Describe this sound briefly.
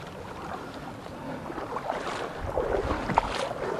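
Water sloshing and splashing as a person wades through a shallow, rippling stream.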